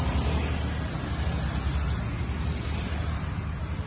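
Motor scooters running slowly past at close range, their engines mixed into a steady low rumble of wind on the microphone.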